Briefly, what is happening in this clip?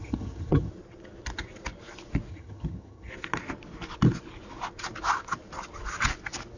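Shrink-wrap and packaging of a sealed box of hockey trading cards being torn open and the cards handled: irregular tearing, crinkling and small clicks.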